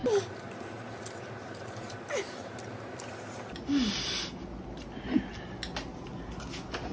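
Two people eating instant noodles quickly from bowls with forks: light clicks of the forks against the bowls and chewing, with a few short grunts and a brief hiss about four seconds in.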